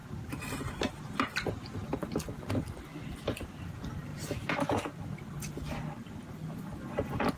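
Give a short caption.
Close-up eating sounds of someone eating kimchi and meatloaf: wet chewing and mouth sounds, with irregular short clicks of a metal spoon and fork against a plate.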